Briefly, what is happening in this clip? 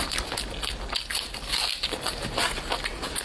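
Close-up eating sounds: chewing and biting into a chili-spiced whole chicken, with many sharp, wet clicks and crackles. The meat is torn apart by hand.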